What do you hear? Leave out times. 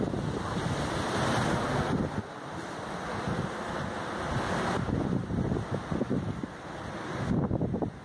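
Sea surf washing against rocks, with wind buffeting the phone's microphone.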